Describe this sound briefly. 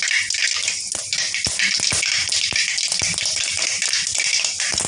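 Mustard seeds popping and crackling in hot oil in an iron kadai: a steady sizzle with many sharp little pops throughout.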